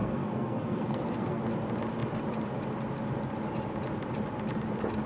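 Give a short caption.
Nissan Fairlady Z (Z34) 3.7-litre V6 running steadily at cruising speed, with tyre and road noise, heard from inside the cabin.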